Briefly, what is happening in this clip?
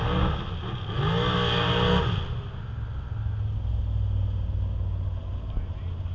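Drag car engine accelerating hard down the strip, its pitch rising and dipping through the gears.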